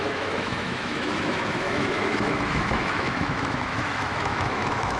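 Model train, a steam locomotive hauling coaches, running along the layout's track: a continuous rumble of motor and wheels with light clicking over the rail joints, a little louder as it passes close by about halfway through.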